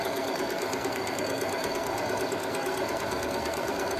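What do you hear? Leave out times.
Serger (overlock machine) running at a steady speed, stitching a 3-thread rolled hem over a fine wire along the fabric edge.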